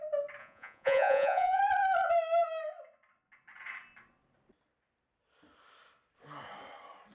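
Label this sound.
woman crying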